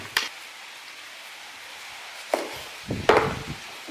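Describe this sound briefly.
Kitchen knife slicing tomatoes on a wooden cutting board.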